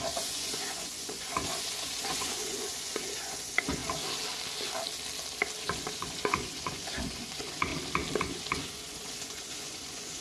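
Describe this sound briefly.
Conch, onion, tomato and garlic sizzling in butter in a large metal pot while a spoon stirs them, clicking and scraping against the pot over a steady frying hiss.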